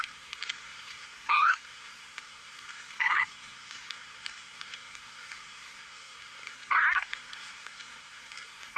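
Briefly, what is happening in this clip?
Snow goose goslings calling close-up while feeding.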